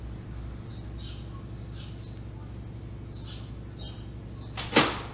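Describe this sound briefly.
Slingshot rifle shooting fishing arrows.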